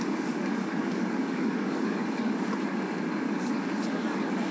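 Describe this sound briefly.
Steady rumble of engine and airflow noise inside the cabin of a Ryanair Boeing 737 descending on final approach.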